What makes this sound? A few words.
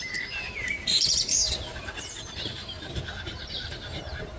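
bird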